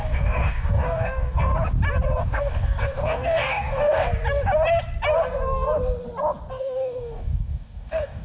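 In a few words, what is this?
beagle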